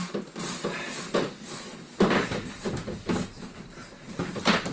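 Plastic water hoses being pushed and pulled through an opening in a wooden cabinet: irregular knocks, scrapes and rustling, the loudest knock a little over two seconds in.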